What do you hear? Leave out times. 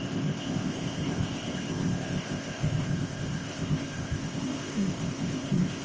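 Ballast water treatment system's pumps and electric motors running: a steady low machinery drone with a faint thin whine above it.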